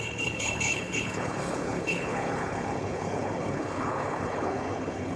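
Rustling and crunching of a woven plastic sack as soil is scooped out of it by hand, over steady road traffic noise.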